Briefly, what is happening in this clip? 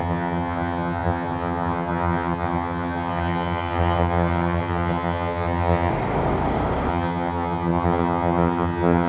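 Motorcycle engine pulling away in traffic and accelerating.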